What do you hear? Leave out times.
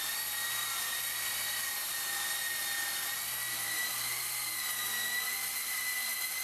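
E-flite CX3 Huey coaxial micro RC helicopter in flight: a steady high electric-motor whine over rotor hiss.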